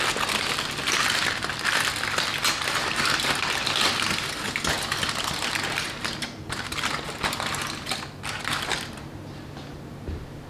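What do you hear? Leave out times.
Aluminium foil crinkling as a foil-wrapped packet is pulled open by hand.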